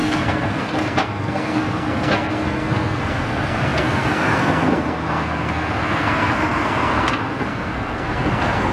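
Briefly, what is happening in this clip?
A long-reach demolition excavator running, its engine and hydraulics giving a steady hum as it works its grab at a brick wall, mixed with passing road traffic. A few short knocks come through here and there.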